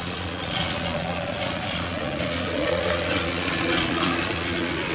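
A motor running steadily with a low hum, with faint scattered clicks over it.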